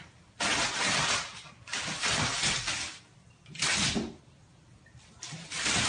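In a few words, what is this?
paper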